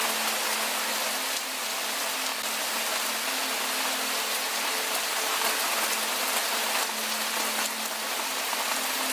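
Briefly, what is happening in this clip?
Steady rain falling, an even hiss of many drops with no thunder and no breaks.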